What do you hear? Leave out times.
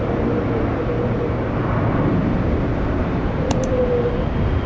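Loud, steady rumble of jet airliner engines with a faint steady whine in it.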